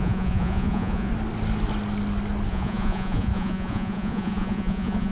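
Motorboat engine running at a steady speed, a low even hum, with wind and water rushing past.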